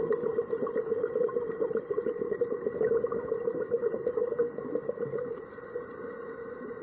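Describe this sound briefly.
Underwater sound of a scuba diver's regulator exhaust bubbles, heard through the camera housing as a steady bubbling hiss.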